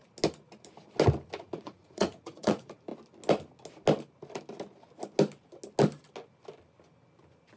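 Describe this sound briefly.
Plastic packing straps around a cardboard box being cut one after another, each giving a sharp snap.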